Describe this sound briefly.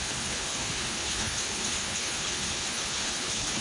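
A waterfall's falling water making a steady, even rush.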